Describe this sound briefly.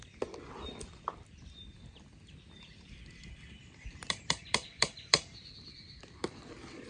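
Sharp knocks of kitchen utensils: a few single knocks.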